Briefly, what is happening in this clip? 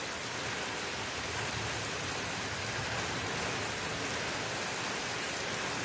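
Heavy rain pouring steadily, with a few low rumbles swelling and fading.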